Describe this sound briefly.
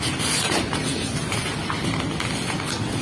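A sheet of paper being folded and creased by hand on a tabletop: faint, irregular rustles and crisp crackles as the paper is handled and fingers press the folds flat.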